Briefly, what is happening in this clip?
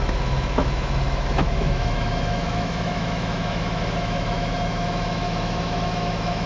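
Honda Acty HA2 kei truck being started: a few light clicks of the key in the ignition.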